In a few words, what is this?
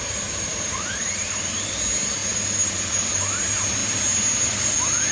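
turbine engine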